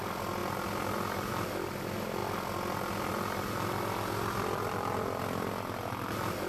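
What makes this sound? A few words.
aircraft engine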